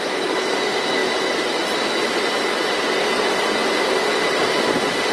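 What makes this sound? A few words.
passenger train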